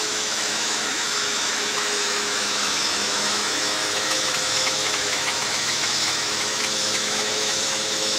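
A steady hum of several pitches over a faint hiss, with one of its tones shifting slightly about three and a half seconds in.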